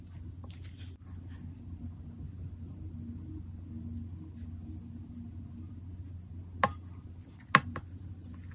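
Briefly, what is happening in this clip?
Thick blue slime being poked, pressed and squeezed by hand, giving off irregular sharp clicks and pops, sometimes in quick runs, over a low steady hum.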